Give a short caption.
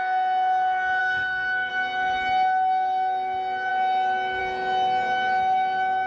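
Federal Signal 2001-130 electromechanical outdoor warning siren sounding its steady alert tone, very loud.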